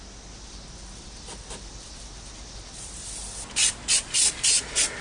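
Aerosol can of hairspray spraying onto a helmet in short hisses: a soft hiss about three seconds in, then about six quick bursts, roughly three a second. The hairspray is being laid on as glue for metal flake.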